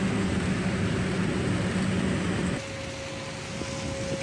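Steady engine and road rumble heard from inside a moving bus. About three seconds in it cuts abruptly to quieter city traffic noise on a wet street, with a faint steady hum.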